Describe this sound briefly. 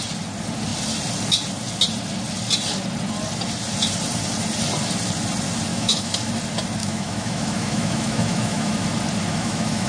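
Shrimp and garlic sizzling in hot oil in a stainless steel wok, stir-fried with a metal spatula. Frequent short clicks and scrapes of the spatula against the wok sound over the steady sizzle.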